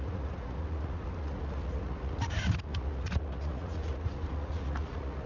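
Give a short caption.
Steady low hum and rush of machinery noise running in the shop.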